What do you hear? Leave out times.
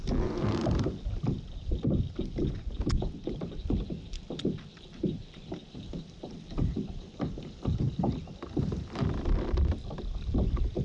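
A small fishing boat being moved and handled on the water.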